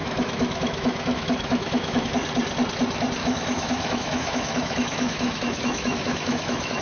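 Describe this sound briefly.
Small single-cylinder steam engine running steadily on live steam from a coal-fired boiler: a fast, even mechanical beat with steady steam hiss over it.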